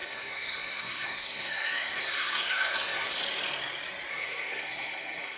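OO/HO gauge model train running along the track, a steady whirring rattle of motor and wheels on rail that grows louder as the train passes about halfway through, then fades as it moves away.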